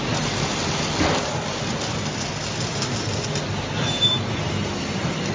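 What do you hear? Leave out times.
Wire-fed robotic MIG welding arcs hissing and crackling steadily, over the continuous noise of a fabrication shop.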